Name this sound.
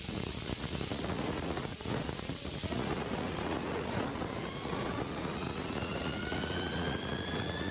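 compressed air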